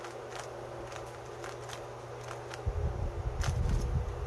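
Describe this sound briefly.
Plastic 3×3 Rubik's cube being turned by hand: a run of quick, irregular clicks and clacks as the layers are twisted, over a steady low hum.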